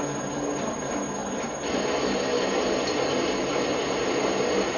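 Small benchtop metal lathe running with the half nut engaged, the carriage power-feeding a threading tool along the workpiece on a thread-chasing pass. The motor and gear drone is steady, and the sound grows brighter and a little louder about two seconds in.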